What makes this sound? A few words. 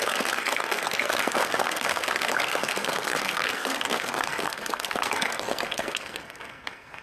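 applause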